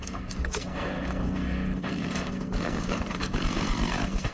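Clothing and gear rustling and scraping close to a body-worn camera's microphone, with a few sharp clicks in the first second.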